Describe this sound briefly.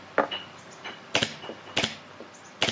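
Workshop tool sounds on wooden furniture parts: about a dozen sharp clicks and knocks, spaced irregularly, some in quick pairs.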